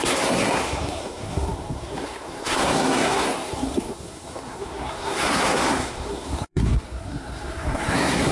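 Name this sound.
sea waves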